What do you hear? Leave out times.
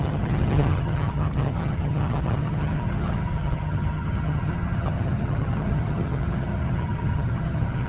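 Truck's engine and tyres running steadily on a dirt trail, heard from inside the cab as a constant low rumble.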